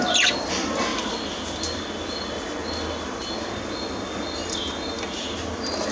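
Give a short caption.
Pet budgerigars chirping and warbling.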